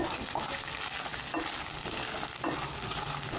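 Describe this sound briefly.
Chopped onions, ginger-garlic-chilli paste and freshly added cumin seeds sizzling in hot oil in a metal pan, the base of the masala being fried. A wooden spatula stirs through it, scraping and knocking irregularly against the pan.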